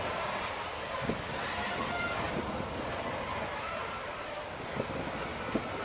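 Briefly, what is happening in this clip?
Freight train of boxcars rolling past at close range: a steady rattle and rumble of the wagons, with scattered wheel clicks and knocks over the rail joints and faint wheel squeal.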